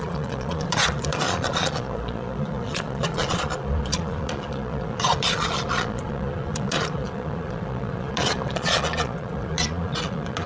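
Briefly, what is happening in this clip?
Spoon stirring split peas into a pot of thick chicken stew, scraping and knocking against the pot.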